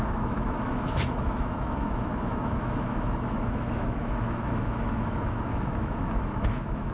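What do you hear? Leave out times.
Mazda RX-8's naturally aspirated 13B rotary engine and exhaust running at mid revs.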